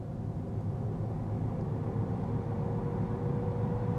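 Rabbit Air A3 air purifier fan running and speeding up as its auto mode senses cigar smoke in the air: a steady rush of air that grows a little louder, with a faint hum coming in about halfway through and holding.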